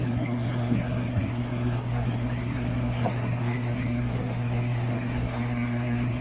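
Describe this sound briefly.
Reef aquarium's pumps and circulation running: a steady low hum under a constant wash of moving water, with a few faint ticks.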